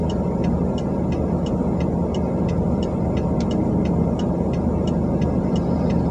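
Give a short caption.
A car idling while stopped, heard from inside the cabin as a steady low hum.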